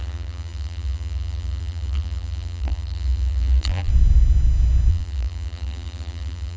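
Steady low electrical mains hum on the recording, with a few faint clicks and a brief low rumble about three and a half to four and a half seconds in.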